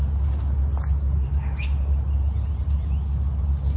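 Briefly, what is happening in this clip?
Outdoor yard ambience: a steady low rumble throughout, with a few faint bird chirps and scattered light knocks.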